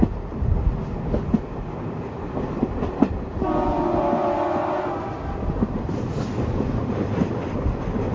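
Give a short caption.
MLW-built diesel locomotive CP 1557 running under power, heard loud from the coach behind, with wheels clicking over the rail joints.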